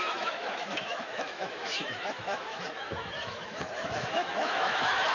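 Studio audience laughing, dipping in the middle and swelling again near the end.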